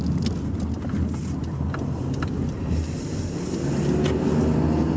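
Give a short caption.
Steady road and engine noise inside a moving car's cabin, a low rumble with no sudden events.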